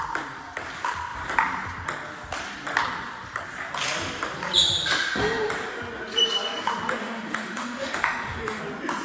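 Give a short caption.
Table tennis rally: a plastic ball hit back and forth between bats, one faced with long-pimpled rubber, and bouncing on the table.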